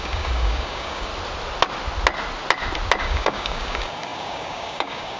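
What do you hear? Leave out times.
Wooden mallet striking a chisel driven into a squared timber beam.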